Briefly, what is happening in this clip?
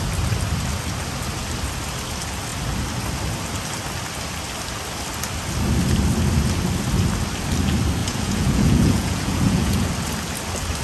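Thunder during a rainstorm.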